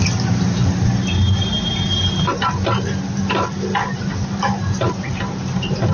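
Spatula stirring thick boiled masoor dal into spinach in a non-stick kadai. The first couple of seconds are soft and wet; from about two and a half seconds in come irregular light taps and scrapes of the spatula against the pan.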